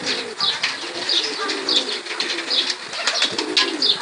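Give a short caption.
A flock of Pakistani pigeons cooing in low, wavering warbles, with many quick high chirps throughout and a few wing flaps.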